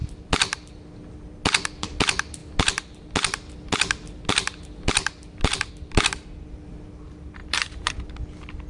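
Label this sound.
airsoft pistol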